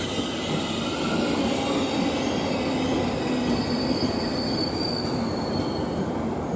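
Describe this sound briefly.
Passenger coaches of an InterCity Notte train rolling past along the platform, wheels clattering on the rails with high-pitched flange squeal.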